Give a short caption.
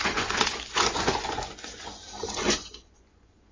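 Crinkling and rustling of comic books being handled and set aside.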